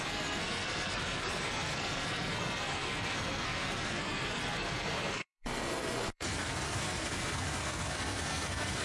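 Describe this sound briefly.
A steady rushing noise, broken by two brief dips.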